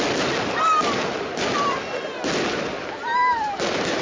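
Fireworks going off: about four loud bangs a second or so apart over continuous crackling of bursting shells.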